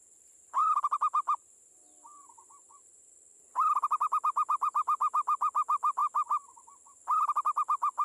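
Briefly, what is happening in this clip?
Zebra dove (perkutut) calling.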